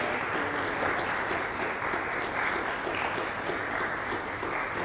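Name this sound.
applause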